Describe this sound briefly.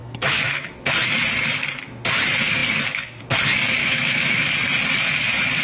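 Small electric food chopper run in pulses, chopping raisins: several bursts of motor whir that start and stop abruptly.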